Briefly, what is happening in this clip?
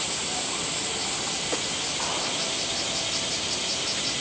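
Chorus of summer cicadas: a steady high-pitched hiss.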